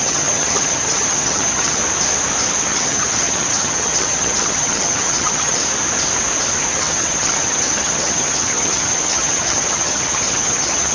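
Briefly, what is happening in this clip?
Insects singing in a steady high-pitched chorus with a quick, even pulse, unbroken throughout.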